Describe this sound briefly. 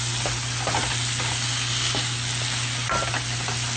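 Onions and diced potatoes sizzling in oil in a nonstick pan, over a steady low hum.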